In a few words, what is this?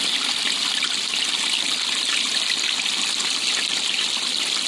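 stream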